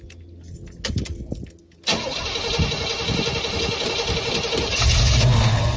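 A car engine is cranked by its starter motor for about three seconds with a pulsing whirr, then catches about four and a half seconds in and settles into a loud, low idle. A few faint clicks come before the starter engages.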